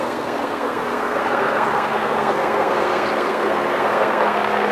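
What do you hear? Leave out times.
Westland Wasp HAS.1 helicopter flying past.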